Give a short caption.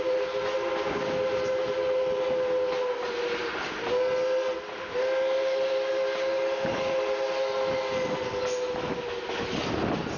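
Steam locomotive's chime whistle blowing a long blast, a short one and another long blast, heard from a passenger coach of the moving train. Under it and after it the coach's wheels clatter over the rail joints.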